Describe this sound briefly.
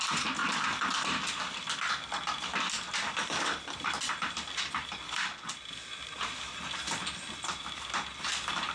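Dog nosing and pawing at a Nina Ottosson plastic treat puzzle: irregular clatter and knocks of hard plastic pieces being pushed, lifted and dropped, with the board shifting on a wooden floor.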